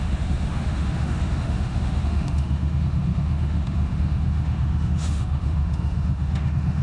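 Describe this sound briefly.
Yamaha Bolt motorcycles' air-cooled V-twin engines running at low speed and idling, a steady low pulsing sound.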